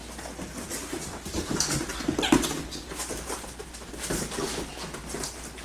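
A litter of six-week-old Labrador Retriever puppies playing and scuffling, with small yelps and growls. A short high yelp about two and a half seconds in is the loudest.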